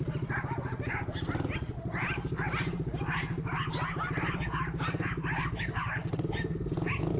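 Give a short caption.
Small dirt bike engine running steadily.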